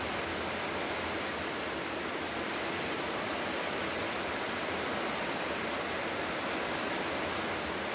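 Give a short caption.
Heavy rain falling in a steady downpour, a loud, even hiss with no let-up.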